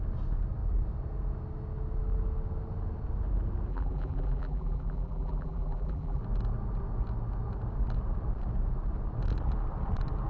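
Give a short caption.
Car driving, heard from inside the cabin: a steady low engine and road rumble, with the engine's pitch climbing slowly and dropping back several times as the car accelerates through the gears.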